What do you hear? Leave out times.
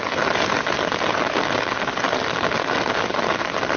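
Heavy rain falling steadily, a dense even patter.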